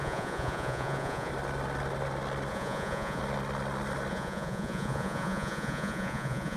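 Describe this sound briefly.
Eurocopter AS350 B2 A-Star single-turbine helicopter descending, hovering low and settling onto its skids. The rotor beats steadily under loud turbine noise.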